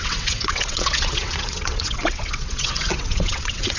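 Water trickling and splashing with many small scattered clicks and taps, over a steady low rumble.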